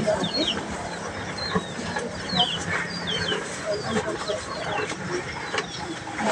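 Small birds chirping: short chirps that slide downward in pitch, coming in loose clusters of two or three throughout.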